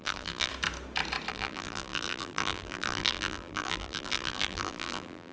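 Typing on a computer keyboard: quick runs of keystrokes broken by short pauses, with one louder key click near the end.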